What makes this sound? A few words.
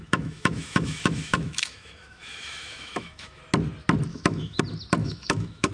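mallet on chisel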